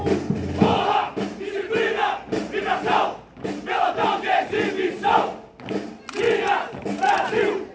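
A large group of soldiers shouting a marching chant in unison, in short rhythmic bursts about once a second.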